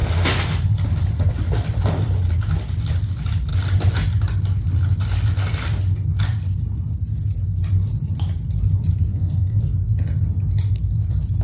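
Steady low rumble, with scattered soft clicks and rustles over it.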